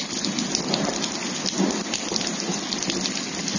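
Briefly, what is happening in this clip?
Rain falling steadily on a wet asphalt road and grass, a dense hiss of drops.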